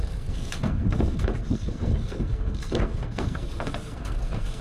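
Heavy wind-and-water rumble on a small open fishing boat at sea, with irregular knocks and clunks against the hull and gear every second or so.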